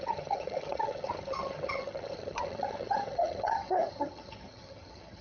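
Nearly four-week-old puppies whimpering in a string of short, high squeaks as they play, the loudest few about three and a half seconds in, with a few sharp clicks among them.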